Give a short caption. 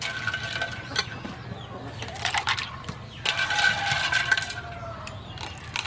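Metal ladle clinking against a glass jar as a drink is ladled out into a cup, in short sharp clinks. Chickens call in the background.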